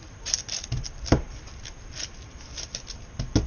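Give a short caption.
Plastic layers of a MoYu Meilong 10x10x10 cube being turned one-handed while its centres are built.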